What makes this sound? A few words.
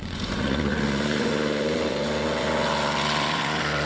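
propeller airplane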